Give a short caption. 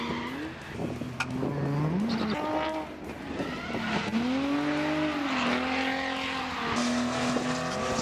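Drift car engines revving hard, their pitch climbing and dropping over and over as the throttle is worked, with tyres screeching as the cars slide.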